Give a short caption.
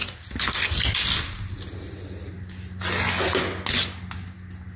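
A gloved hand working caulk along masking tape at a floor corner: a few short scuffing, rustling bursts.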